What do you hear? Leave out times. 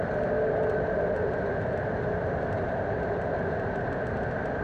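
BART train running at speed through the Berkeley Hills Tunnel, heard from inside the front car: a steady, dense rumble of wheels and motors with a constant high whine above it.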